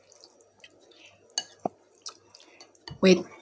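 A few faint, sparse clicks and wet smacks from eating noodles, the sharpest about one and a half seconds in.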